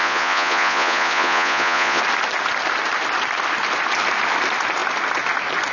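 Audience applauding: dense, steady clapping that cuts off abruptly at the end.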